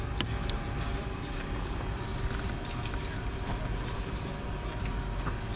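Steady low rumble inside the cabin of a Boeing 757-200 on the ground before take-off, with a faint steady hum over it and a sharp click about half a second in.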